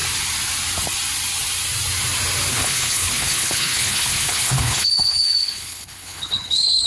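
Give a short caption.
Water spray of a Mark VII SoftTouch XT in-bay automatic car wash.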